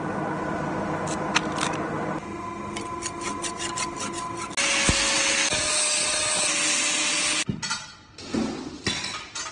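Rust being stripped from the steel geared ring of a swing bearing: steady scraping and grinding, loudest and hissiest from about four to seven seconds in, where an angle grinder works the ring. Then scattered light metal clicks and knocks.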